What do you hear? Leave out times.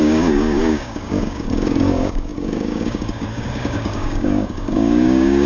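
KTM 300XC two-stroke dirt bike engine under riding load, revving up and dropping back again and again as the throttle is opened and closed.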